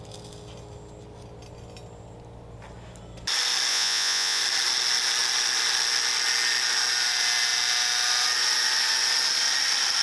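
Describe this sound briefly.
Electric angle grinder with a thin cut-off disc cutting through leaf-spring steel: a loud, steady, high-pitched grinding whine.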